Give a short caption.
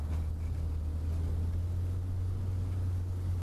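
Car engine and road noise heard loudly from inside the cabin while driving: a heavy low drone that rises in pitch as the car pulls away.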